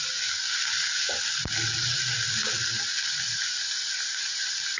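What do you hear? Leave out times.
Chopped onions and green chillies sizzling steadily in hot desi ghee in a kadhai on a high flame, while a wooden spatula stirs and scrapes them against the pan in short strokes.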